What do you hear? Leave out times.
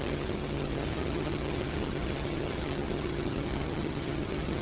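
Open-cockpit biplane's engine and propeller droning steadily in cruise flight, with a constant rush of wind and propeller wash over the wing-mounted microphone.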